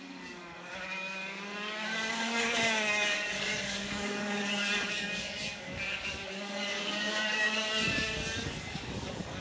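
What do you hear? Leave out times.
Air-cooled 100cc two-stroke F100 kart engines passing on the track, their pitch rising and falling as the karts accelerate and brake.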